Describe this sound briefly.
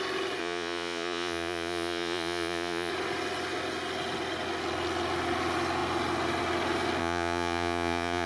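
Belarus 510 tractor's diesel engine labouring under a heavy trailer load.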